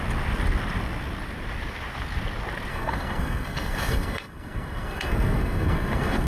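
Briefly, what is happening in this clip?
Wind rushing over a helmet camera's microphone and mountain-bike tyres rumbling on a dry dirt trail during a fast downhill descent.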